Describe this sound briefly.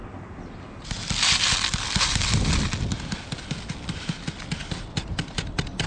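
Ground coffee being shaken out of a paper coffee bag into a paper filter cone.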